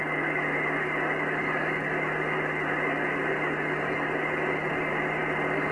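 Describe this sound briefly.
Slow-scan television (SSTV) picture signal received in upper sideband at 27.700 MHz and played through a shortwave receiver's speaker: a steady, unbroken stream of data tones and hiss, strongest around 2 kHz and cut off above about 3 kHz.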